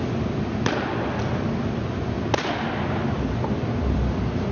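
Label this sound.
room noise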